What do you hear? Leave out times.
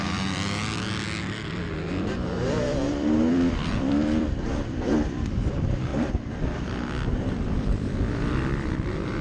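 KTM SX 250F's single-cylinder four-stroke motocross engine under racing load, revving up and dropping back again and again as the rider accelerates and shifts between corners, heard from the rider's helmet.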